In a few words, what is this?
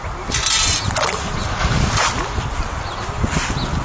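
wading water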